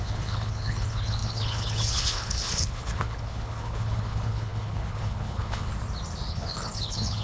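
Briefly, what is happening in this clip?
Birds calling outdoors in short scattered bursts over a steady low hum.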